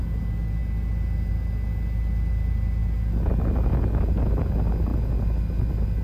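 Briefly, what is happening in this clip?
Helicopter engine and rotor drone heard from inside the cabin, steady with a fixed hum.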